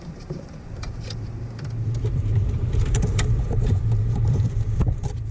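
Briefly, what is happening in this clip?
Gloved hands handling wiring-harness connectors and loose wires at a truck's steering column: scattered plastic clicks and rustles.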